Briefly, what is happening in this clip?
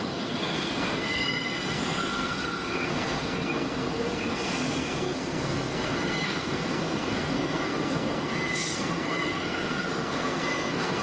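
R62A subway train pulling into an underground station: a steady loud rumble of wheels on rail with high, shifting wheel squeal.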